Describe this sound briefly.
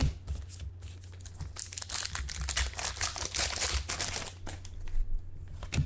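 Foil wrapper of a Panini Contenders football card pack being torn open and crinkled.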